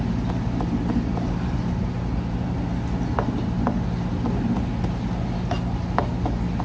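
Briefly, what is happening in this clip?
Sharp knocks of a knife on a cutting board as fish is cut.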